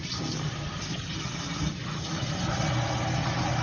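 Kitchen sink tap turned on and running steadily, pouring water into a pot of dry rice to fill it for rinsing.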